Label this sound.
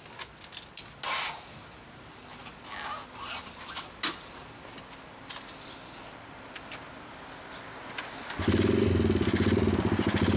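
motorcycle engine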